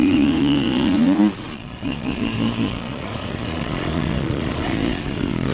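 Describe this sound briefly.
Off-road dirt bike engine, ridden hard, revving up and dropping back again and again as the rider works the throttle and gears.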